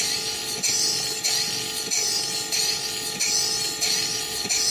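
Stuart Models Major model beam engine running, a light click with a short hiss about three times every two seconds, over a faint steady hum. The engine is newly built and not yet run in, so it is still running quite fast.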